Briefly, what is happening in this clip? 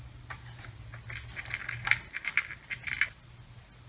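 A cat eating dry kibble from a plastic Nina Ottosson Rainy Day food puzzle.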